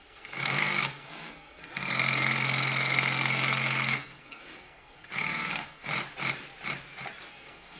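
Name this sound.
sewing machine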